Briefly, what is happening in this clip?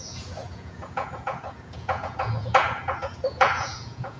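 Irregular plastic clicks and knocks from handling the blower motor and refitting its clamp in a split AC indoor unit's plastic housing.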